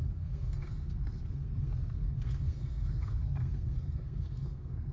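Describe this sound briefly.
Steady engine and road rumble of a small Suzuki hatchback driving along, heard from inside the cabin, with a few faint rattles and clicks now and then.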